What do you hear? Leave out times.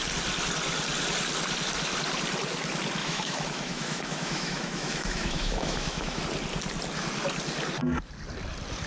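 Steady rushing wind noise on an action-camera microphone, with a few sharp clicks and knocks from handling the fishing rod and unhooking a small bass.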